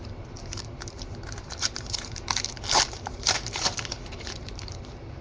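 Foil trading-card pack being torn open by hand: the wrapper crinkles and crackles in a quick irregular run, loudest about two and a half seconds in.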